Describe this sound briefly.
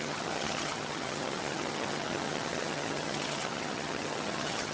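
Steady rush of fast-flowing river water.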